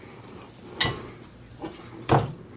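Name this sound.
kitchen handling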